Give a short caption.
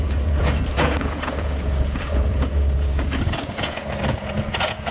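Burning brush pile of green, damp wood crackling, with sharp pops and cracks scattered throughout.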